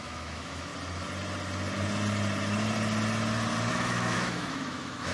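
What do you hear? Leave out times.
Fire engine's engine revving as it pulls away, its pitch climbing and dropping back several times as it shifts through the gears.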